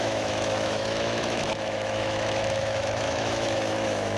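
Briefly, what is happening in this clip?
Gas string trimmer running with its small engine held at high speed.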